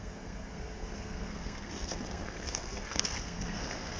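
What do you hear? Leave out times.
Water splashing as a small bream thrashes at the surface and is scooped into a landing net.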